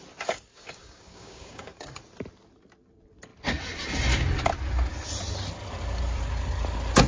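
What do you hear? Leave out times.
A 2007 VAZ-2107's fuel-injected four-cylinder engine: a few clicks and a faint hum with the key on.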